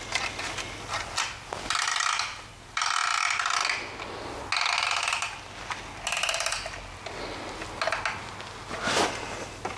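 Ratchet-type piston ring compressor band being wound tight around a piston with its key, squeezing the new rings into their grooves before the piston goes into the bore. The ratchet clicks rapidly in four short runs, with a few single sharp metal clicks between them.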